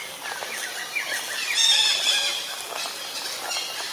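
Long-tailed macaques calling: a run of short, high-pitched squeals that is busiest about two seconds in.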